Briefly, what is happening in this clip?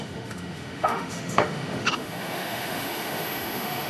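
Workshop noise.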